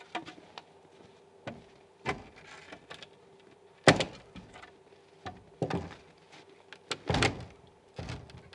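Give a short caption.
Log house being levered up with a long iron pry bar under its sill: a series of irregular knocks and creaks of wood and iron.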